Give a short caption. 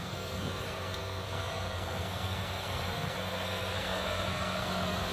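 Kubota combine harvester's diesel engine running steadily, growing gradually louder as the machine approaches.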